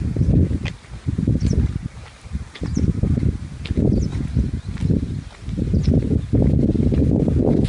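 Footsteps of a person walking on wet pavement, heard as a run of dull, irregular low thumps on a handheld camera's microphone.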